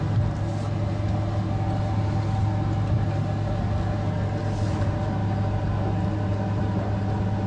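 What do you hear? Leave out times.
Honda BF200 four-stroke outboard engine running at a steady speed, a constant low drone heard from inside the boat's enclosed helm cabin.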